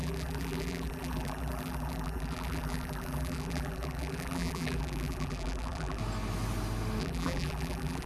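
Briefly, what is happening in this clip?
JCB 4CX backhoe loader's diesel engine running steadily, heard from inside the cab, its pitch shifting under load as the backhoe digs.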